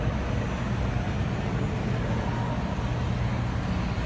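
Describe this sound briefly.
Diesel locomotive engine idling inside a locomotive shop building: a steady low drone that does not change.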